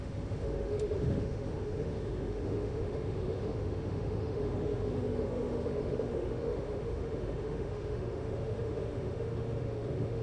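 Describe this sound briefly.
Alstom LINT 41 H diesel multiple unit standing with its underfloor diesel engines idling: a steady low rumble.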